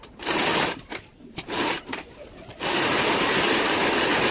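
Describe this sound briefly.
Sewing machine running faintly as it stitches a lace border onto a blouse. It runs in several short spells broken by dead-silent gaps.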